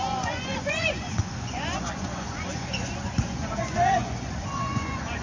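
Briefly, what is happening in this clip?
Volleyball players calling out during a rally.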